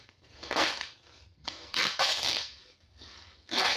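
Plastic packaging being wrapped around a parcel by hand, crinkling and crackling in several loud short bursts about a second apart.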